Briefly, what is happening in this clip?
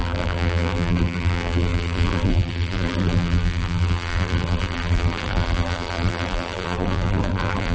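Wind buffeting the microphone and the rumble of a mountain bike rolling fast over a dirt and gravel singletrack, with occasional knocks and rattles from the bike over rough ground.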